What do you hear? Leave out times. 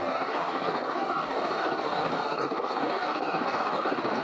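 BMW G310R's single-cylinder engine and exhaust, heard from the saddle while riding at a steady easy pace, rising and falling a little in pitch with small throttle changes.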